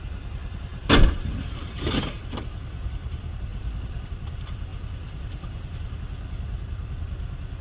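Steady low rumble of a motorcycle engine and surrounding traffic in slow city traffic. About a second in comes one sharp, loud knock, followed about a second later by a weaker, rougher one.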